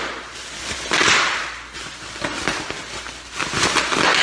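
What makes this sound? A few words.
packing material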